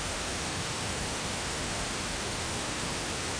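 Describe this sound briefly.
Diesel engine of a 22 hp hydraulic drilling rig running steadily.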